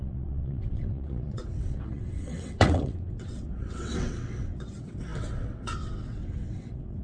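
Utensils and dishes clinking and scraping during a meal of noodles, with one sharp knock about two and a half seconds in, the loudest sound, and a few lighter clatters after it.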